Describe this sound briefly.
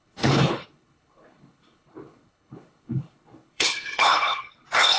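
Ceramic dinner plates clattering and clinking as they are handled and set down on a stone countertop.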